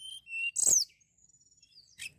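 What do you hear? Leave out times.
Tledekan gunung (blue flycatcher) singing in short separate phrases of clear, high whistled notes, falling slurs and brief rapid trills.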